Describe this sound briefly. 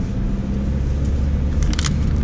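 Car interior noise while driving on a wet road: a steady low rumble of tyres and engine, with a humming tone coming and going.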